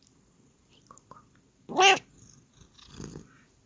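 Bengal cat giving a short meow about two seconds in, its pitch rising slightly, with two faint chirps just before it and a softer, lower call about a second after.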